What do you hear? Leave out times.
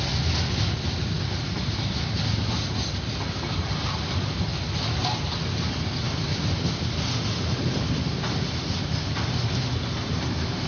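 KiwiRail diesel-hauled freight train passing close by.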